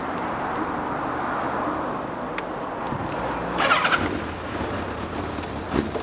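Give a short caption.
Motorcycle engine running as the bike pulls away and gathers speed.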